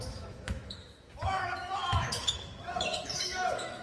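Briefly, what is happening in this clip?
Basketball dribbled on a hardwood gym floor amid crowd voices and shouts.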